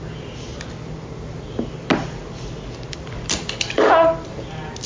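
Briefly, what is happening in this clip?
Handling a new iPhone 11 and its cardboard box on a table: scattered taps, clicks and rubbing.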